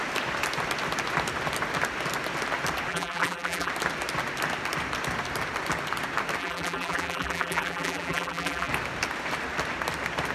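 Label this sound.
crowd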